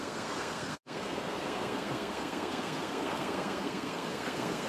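Rocky mountain river rushing steadily around the feet of someone wading, heard close up; the sound cuts out completely for a split second about a second in.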